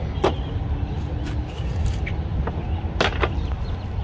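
A few sharp clicks and taps from fidget toys being handled on a plastic folding table: one loud click about half a second in, two more about three seconds in. A steady low rumble runs underneath.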